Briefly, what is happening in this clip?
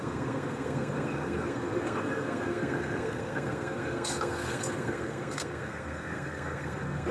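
Duck and vegetables cooking in a wok: a steady sizzling hum, with the metal spatula scraping and clinking against the wok now and then.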